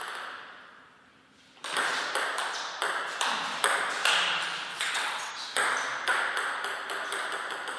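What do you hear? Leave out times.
Table tennis rallies: the ball clicking off rackets and bouncing on the table in quick, irregular strings of hits that echo in the hall.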